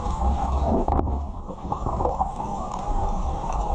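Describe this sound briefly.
Muffled water noise heard underwater: a steady deep rumble with sloshing and small crackles, dull and without any clear high sounds.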